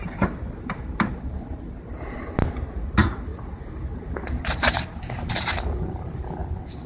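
A few light knocks, one sharp knock about two seconds in, then two short rustles about halfway through.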